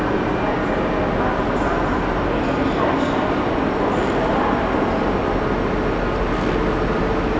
Am Hauptbahnhof Ebene A // gegenüber Gleis, Frankfurt am Main, Deutschland - Frankfurt, Track 18, 200515
While during the lockdown no trains left for Amsterdam Centraal without any anouncement, on this day a train is leaving. A man is asking for a Euro, he has as he says only 72 Euro but needs 73, he then asks other people.
Hessen, Deutschland, 15 May 2020